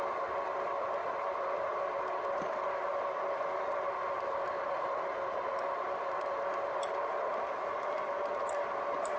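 A RadMini electric bike riding along at a steady speed: a constant hum with a steady whine over an even rushing noise, with a few faint ticks in the second half.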